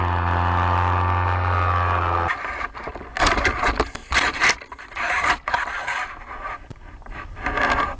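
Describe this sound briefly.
Rotax 447 two-stroke engine of a powered parachute running steadily.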